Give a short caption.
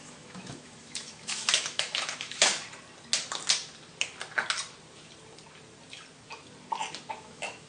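Close-up eating and drinking sounds.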